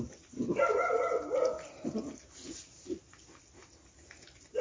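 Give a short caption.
Nigerian Dwarf goats bleating.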